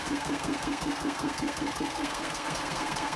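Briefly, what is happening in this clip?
Narrowboat's inboard engine idling with a steady, even chugging beat.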